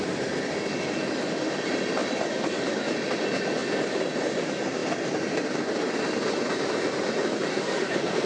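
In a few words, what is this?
freight train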